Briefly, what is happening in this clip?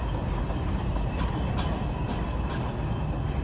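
New York City subway train running over steel elevated track.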